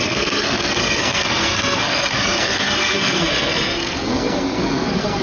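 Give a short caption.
N-gauge model train running on a layout track, a steady small mechanical clatter of wheels and motor.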